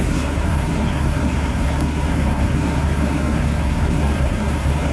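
Steady low hum with a faint hiss, no change or events: constant background noise from a running machine or electrical source.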